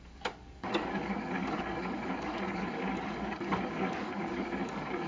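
Juki HZL-F300 sewing machine stitching through scrap fabric on its slow speed setting. It starts about half a second in, after a short click, and then runs steadily.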